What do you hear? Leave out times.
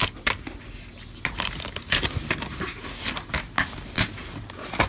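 Plastic DVD case being handled: a scattered series of sharp clicks and taps.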